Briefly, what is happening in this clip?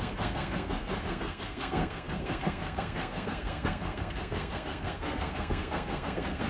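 Steady running noise of a train hauled by the 1927 SACM 040 T17 steam tank locomotive, heard from an open carriage just behind the engine: wheels clattering on the rails with a constant rumble.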